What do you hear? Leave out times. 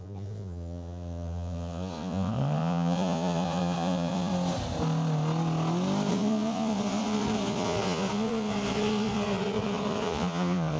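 Classic trials car engine idling low.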